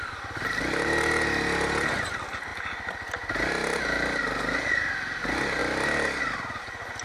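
Motorcycle engine running at low revs, with brief rises and falls in revs about a second in, during slow manoeuvring of the bike.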